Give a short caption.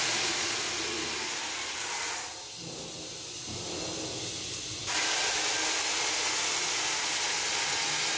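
Electric diamond chainsaw cutting into a concrete wall.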